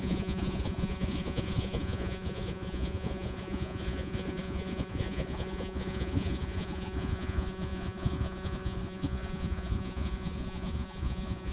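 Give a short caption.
De Havilland DHC-2 Beaver Mk I's Pratt & Whitney R-985 nine-cylinder radial engine running at low taxi power while the plane rolls past.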